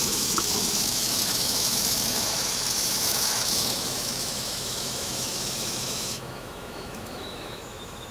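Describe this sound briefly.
Oxyacetylene torch flame hissing steadily while heating a copper pipe joint for brazing.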